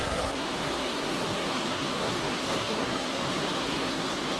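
Steady rush of river water running over rocks, an even hiss with no break. A low rumble under it drops away about half a second in.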